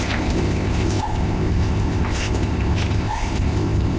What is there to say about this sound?
Soundscapes > Urban
Bus door opening 1 8
Where: Tampere Keskusta What: Sound of a bus door opening Where: At a bus stop in the morning in a mildly windy weather Method: Iphone 15 pro max voice recorder Purpose: Binary classification of sounds in an audio clip